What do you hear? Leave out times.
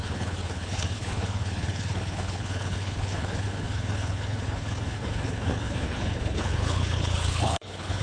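Steady low rumble of a moving vehicle with wind on the microphone.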